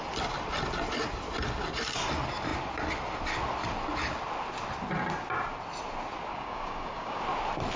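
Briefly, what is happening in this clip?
Drawknife shaving green wood on a shaving horse.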